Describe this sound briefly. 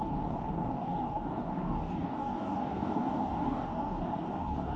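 Steady road noise of a car being driven: tyre and engine sound that holds even throughout, with no sudden events.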